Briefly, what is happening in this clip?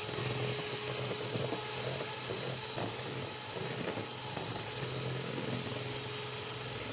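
Electric hand mixer running steadily, its twin wire beaters whipping heavy cream in a bowl, with a constant motor hum and high whine.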